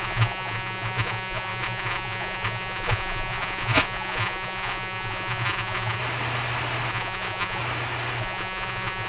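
Steady low hum with a faint hiss behind it, with a soft low bump about three seconds in and a single sharp click about four seconds in.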